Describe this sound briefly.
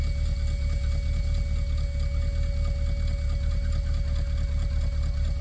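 1982 GMC C6500 grain truck's engine idling steadily, a low, even running sound.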